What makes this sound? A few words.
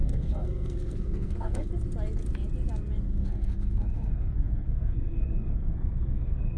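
drone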